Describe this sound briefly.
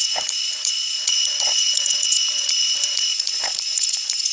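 Pneumatic rivet squeezer setting aluminium rivets through the RV-10 stabilizer skin into the spar flange.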